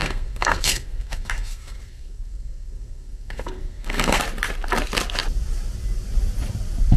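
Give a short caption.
Irregular rustling and crinkling handling noise.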